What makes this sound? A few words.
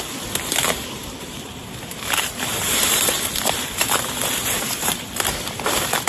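footsteps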